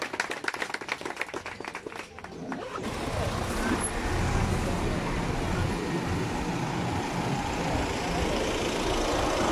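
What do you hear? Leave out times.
A small crowd applauding.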